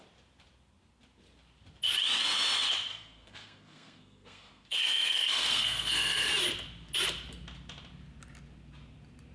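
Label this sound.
woodworking tools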